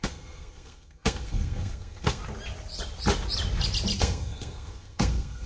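Sharp knocks, six of them about a second apart, with a few bird chirps about halfway through.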